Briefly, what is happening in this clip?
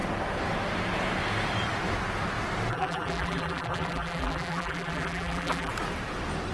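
Narrow-gauge electric railcar 411 903-8 running along its track: a steady running noise of wheels and motors.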